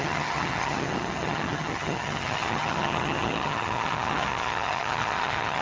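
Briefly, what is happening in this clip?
Bell AH-1 Cobra helicopter in flight during aerobatic manoeuvres: its turbine engine and two-bladed rotor make a steady rushing noise with a fast low beating underneath.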